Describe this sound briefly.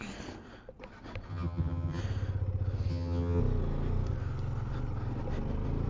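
Husqvarna motorcycle engine running.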